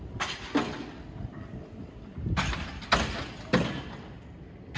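Knocks and clattering bangs from workers handling materials at a building being readied for demolition: about six hits at uneven intervals, a few of them ringing briefly. Wind rumbles on the microphone underneath.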